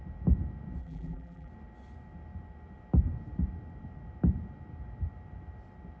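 Aerial fireworks shells bursting: about half a dozen low booms at uneven intervals, the loudest about two and a half seconds in, over a faint steady hum.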